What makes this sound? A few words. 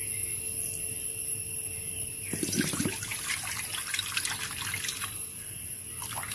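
pouring water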